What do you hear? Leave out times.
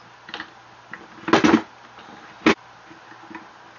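Irregular small clicks and taps of tiny plastic toy pieces being handled and set into a plastic Polly Pocket compact playset, with a few sharper knocks among them.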